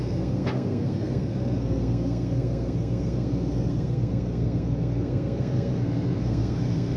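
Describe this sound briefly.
Hydraulic excavator's diesel engine running steadily under digging load, heard from the operator's cab. Scattered short clanks and knocks as the bucket digs into wet soil and rock.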